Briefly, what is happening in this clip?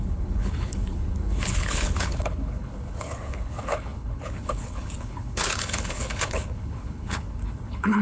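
A man chewing and swallowing a mouthful of fried chicken sandwich while eating as fast as he can. Soft chewing and breathing sounds run over a steady low rumble.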